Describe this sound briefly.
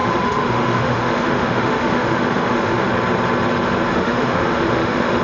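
Grizzly G4003G metal lathe running with its gear train engaged, cutting a 3/8-16 thread in a steel bolt with a threading insert. A steady mechanical whine with a few faint ticks.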